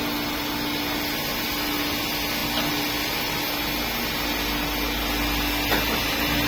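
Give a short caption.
Steady mechanical hum with one constant tone over an even hiss, like a running fan or motor in the background.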